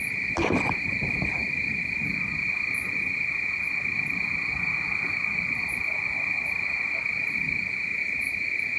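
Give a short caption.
Crickets trilling in one steady, unbroken high-pitched chorus.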